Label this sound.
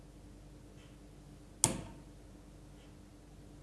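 hammer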